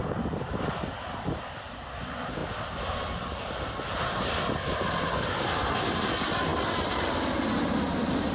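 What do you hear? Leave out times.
Twin-engine jet airliner on landing approach passing low overhead.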